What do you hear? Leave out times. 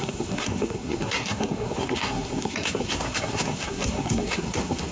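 Kitchen cooking sounds.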